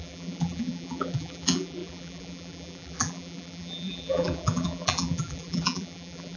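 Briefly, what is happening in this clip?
Typing on a computer keyboard: irregular keystrokes in short runs with pauses between.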